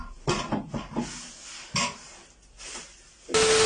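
Clicks, knocks and rustles of chair parts handled in plastic wrapping, then, about three and a half seconds in, a loud burst of TV-static hiss with a steady beep, a glitch transition effect lasting about a second.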